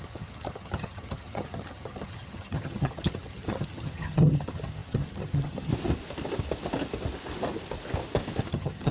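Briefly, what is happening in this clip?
Rain pattering steadily on the roof of a small truck camper, heard from inside.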